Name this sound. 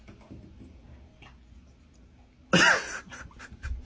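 cat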